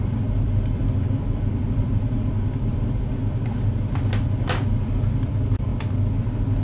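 Steady low hum of room tone, with a few faint clicks about two-thirds of the way through, the loudest just after the middle.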